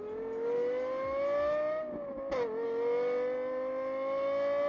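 A car engine accelerating hard, its note climbing steadily, then dropping briefly at a gear change about two and a half seconds in before climbing again.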